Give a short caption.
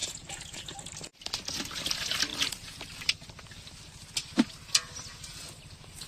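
Water dripping, trickling and splashing in an aluminium basin as live fish and water are emptied into it from clay pots and the fish flap about in the shallow water.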